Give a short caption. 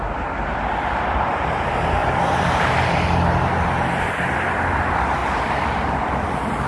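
City street traffic: a steady low hum of vehicle engines and tyres on the road.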